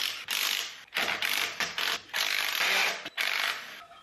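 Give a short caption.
Cordless drill-driver spinning out the bolts of a quad bike engine's magneto side cover, in about eight short bursts.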